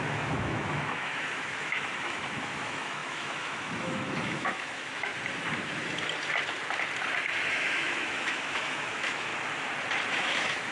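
Demolition debris crackling and clattering as bits of brick and wood fall from a building being torn apart by an excavator's grapple, over a steady hiss. The excavator's engine hum drops away about a second in.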